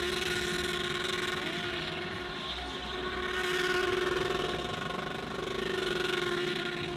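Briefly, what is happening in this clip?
GT3 race car engine held at high revs.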